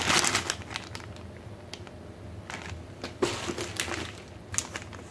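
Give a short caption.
Clear plastic bags of board-game pieces crinkling as they are handled, in long irregular stretches.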